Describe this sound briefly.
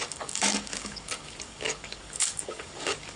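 A person chewing a mouthful of mayonnaise-dressed crab-stick salad with cabbage and cucumber close to the microphone: irregular soft crunches and wet mouth clicks.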